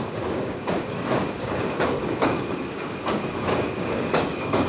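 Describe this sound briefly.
Hokuriku Railway 8800 series electric multiple unit (ex-Keio 3000 series) rolling across a steel girder bridge, its wheels clacking over the rail joints in quick pairs over a steady rumble.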